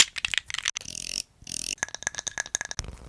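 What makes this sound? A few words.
ASMR triggers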